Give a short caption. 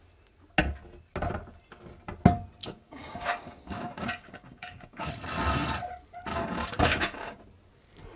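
A steel air compressor tank being handled onto a metal shelf: irregular knocks and clunks, with stretches of scraping and rubbing as it is slid and shuffled into place.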